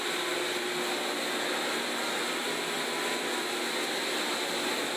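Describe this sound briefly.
Electric circular saw running fully submerged in a tank of water, its motor treated with a water-displacing spray.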